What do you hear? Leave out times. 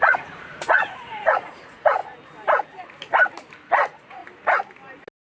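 A dog barking repeatedly: one sharp bark.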